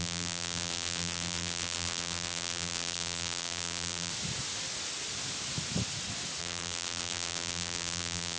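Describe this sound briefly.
Mumlava waterfall's steady rush of falling water pouring into its pool, with a few brief low bumps.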